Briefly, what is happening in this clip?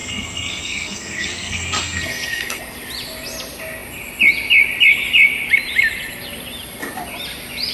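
Birds chirping in repeated short bursts of quick rising notes, with a few sharp clinks.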